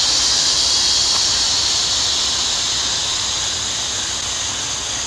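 Night insects chirring in a steady high hiss, with a faint low hum underneath; it cuts in suddenly and eases off slightly over the seconds.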